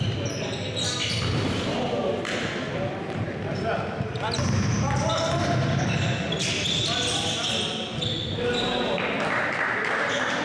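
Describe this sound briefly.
Basketball bouncing on a hardwood gym floor during a game, with many short sharp bounces, mixed with players' voices and the echo of a large gym hall.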